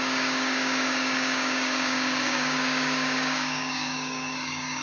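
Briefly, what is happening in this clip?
Electric angle grinder running at full speed with a glue-stiffened cloth disc in place of a cutting wheel, a steady motor hum.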